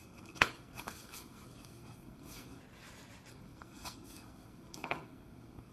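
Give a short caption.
Small cardboard earphone box and its paper holder being opened and handled by hand.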